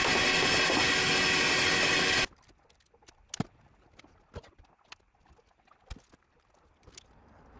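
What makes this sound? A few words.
shop vacuum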